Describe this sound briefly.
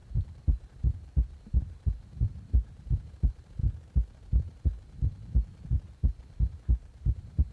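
A person's heartbeat, a recorded heart sound: a regular run of low, dull thumps at an even pace.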